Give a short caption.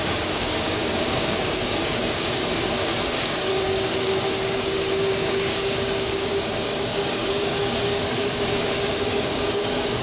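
Jet aircraft engines running steadily: a loud, even roar with a high-pitched whine.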